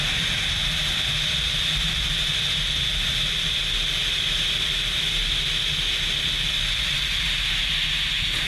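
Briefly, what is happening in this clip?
Wind rushing hard over a helmet-mounted camera's microphone during a BASE jump's freefall flight.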